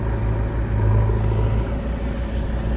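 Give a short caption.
Massey Ferguson tractor's diesel engine running steadily under load, pulling a trolley full of soil.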